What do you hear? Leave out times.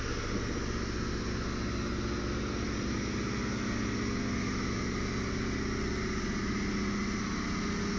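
High-pressure water jet hissing against a truck trailer, over a steady engine drone.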